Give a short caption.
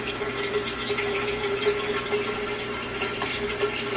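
Aquarium water bubbling and trickling from the bubble column, over a steady low hum from the tank's equipment.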